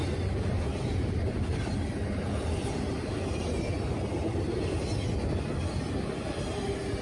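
Norfolk Southern intermodal freight cars loaded with trailers and containers rolling past: steel wheels on rail making a loud, steady, low-heavy noise with no break.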